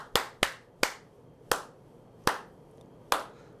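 One man clapping his hands, about seven single claps that slow down and spread apart, the last coming about three seconds in.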